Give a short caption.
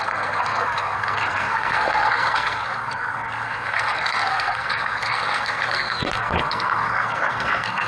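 Dogs wading through shallow lake water, with a steady watery splashing and small splashes as they step.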